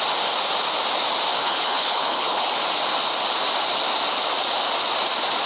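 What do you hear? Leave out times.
Shallow mountain river rushing steadily over stones and cobbles.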